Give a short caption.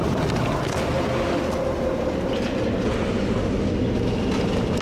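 Airport baggage X-ray scanner's conveyor belt running with a steady mechanical hum, with a few sharp knocks and clatters.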